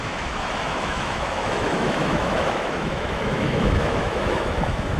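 Wind buffeting the microphone over a steady wash of sea surf, swelling and peaking about four seconds in.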